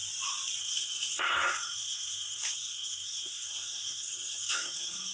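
Chopped onions and spices frying gently in oil in a pan, a soft steady sizzle. About a second in there is one brief louder rasp, and two faint ticks come later.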